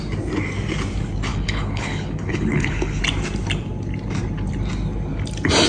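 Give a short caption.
A man chewing and biting food, with a fork clicking and scraping on a plate, over a steady low hum.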